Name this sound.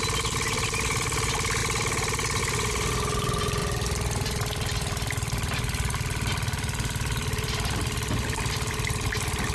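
engine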